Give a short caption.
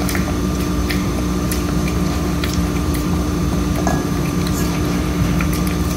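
Morkie puppy eating boiled egg from a ceramic bowl: faint chewing.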